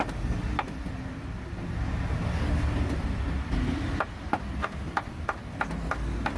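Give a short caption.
Knife chopping grilled meat on a board in sharp, separate knocks.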